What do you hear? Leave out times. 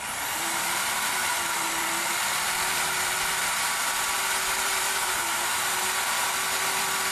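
Bosch corded electric drill running at a steady speed while a kitchen knife blade is held against its spinning chuck to sharpen the edge: a loud steady motor whine with a grinding metal hiss.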